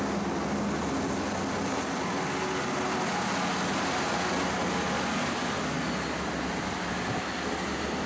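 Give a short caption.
Class 641 single-car diesel railcar (Alstom Coradia A TER) moving past close by.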